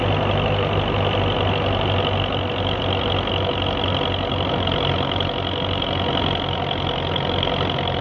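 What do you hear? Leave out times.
Belarus tractor's diesel engine running steadily under load as it drives a wheat thresher.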